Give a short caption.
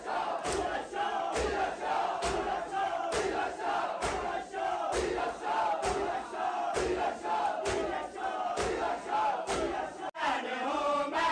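A crowd of men chanting a noha together, with unison chest-beating (matam).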